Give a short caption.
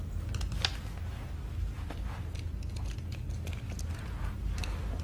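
A low, steady hum of room tone with scattered soft clicks and rustles as a man slowly takes off his wire-rimmed glasses.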